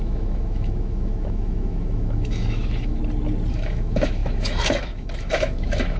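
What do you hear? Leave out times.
A person chewing food and handling a fast-food cup and straw.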